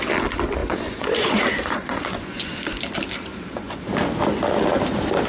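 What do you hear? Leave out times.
Cardboard mailer box being pulled open after its tape was slit with a key: scattered rustles, scrapes and light clicks of cardboard and tape as the flaps are worked apart.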